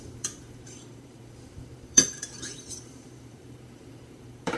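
A metal stirring tool clinking a few times against a glass cup of heated liquid soft plastic as glitter is mixed in. The clinks are sparse and faint, the loudest about two seconds in.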